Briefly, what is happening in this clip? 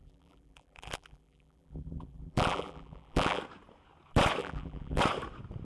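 Shot-timer start beep.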